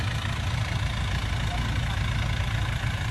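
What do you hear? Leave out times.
Heavy diesel engines of earthmoving machinery running.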